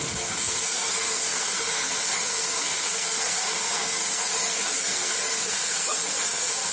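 Safety valves of rebuilt Bulleid Light Pacific 4-6-2 No. 34046 Braunton blowing off: a loud, steady hiss of escaping steam, the sign that the boiler is at full working pressure while the engine stands.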